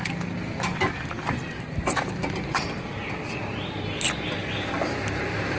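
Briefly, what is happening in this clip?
A scatter of sharp clicks and cracks over outdoor background noise.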